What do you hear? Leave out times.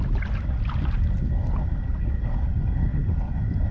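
Wind buffeting the microphone in a steady low rumble.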